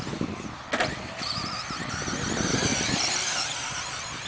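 Radio-controlled short course trucks racing: a high-pitched motor whine that wavers up and down with the throttle, with a sharp click about half a second in.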